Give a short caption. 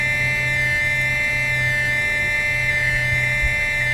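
Steady electrical hum and buzz, several unchanging tones held together.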